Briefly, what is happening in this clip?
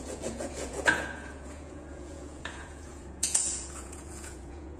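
Kitchen knife cutting a green bell pepper by hand, with a few sharp clicks and clinks.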